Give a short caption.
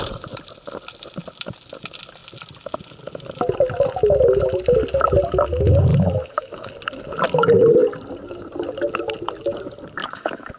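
Underwater ambience heard through a camera housing: a steady hiss with scattered small clicks.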